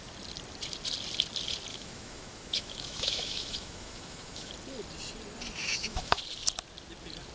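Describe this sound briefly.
Water splashing and sloshing as a hooked traíra thrashes at the surface, in repeated bursts.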